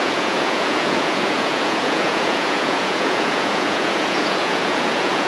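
Steady rushing of a river and waterfall, an even noise with no changes.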